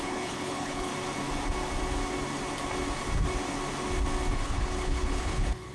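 Parked double-decker tour coach running with a steady droning hum, over uneven low rumbling that swells in the second half.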